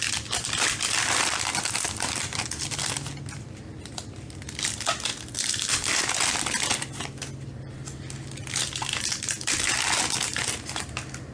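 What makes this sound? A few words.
card pack wrapper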